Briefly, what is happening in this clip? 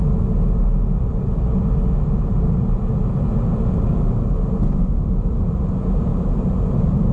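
Car driving at a steady speed on an open road: steady low rumble of engine and tyres heard from inside the cabin.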